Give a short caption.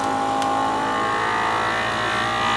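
FoodSaver vacuum sealer's pump running steadily as it draws the air out of a bag of ground venison.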